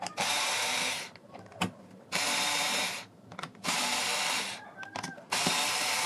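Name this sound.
electric screwdriver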